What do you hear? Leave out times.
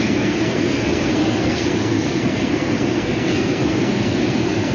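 Steady low roar of ocean surf breaking along a rocky shore.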